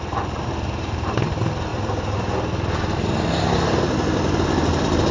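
125cc two-stroke kart engines running steadily, slowly getting a little louder, with a single sharp knock about a second in.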